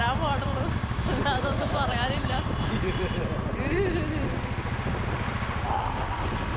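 Motorcycle engine running steadily while riding, a low, even rumble throughout, with a person's voice over it in the first few seconds.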